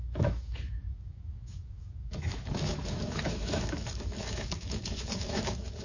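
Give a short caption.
Bead and faux pearl necklaces clicking and rattling against each other as hands rummage through a pile of costume jewelry.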